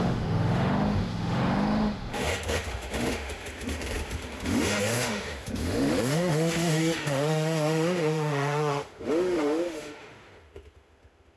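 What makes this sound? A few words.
vehicle engine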